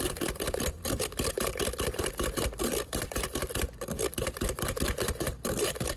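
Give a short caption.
Eggs and sugar being whisked fast in a glass bowl.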